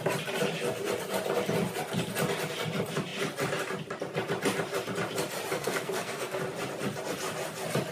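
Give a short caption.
Loud, steady mechanical noise like a running motor, starting suddenly and keeping on.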